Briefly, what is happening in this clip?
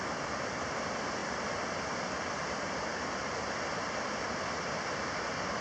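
River water rushing over a low weir on the rain-swollen Júcar, a steady noise of water.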